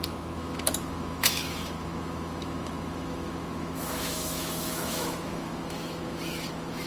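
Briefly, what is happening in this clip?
Workshop bench work: a few sharp metal clinks of parts or tools over a steady fan hum.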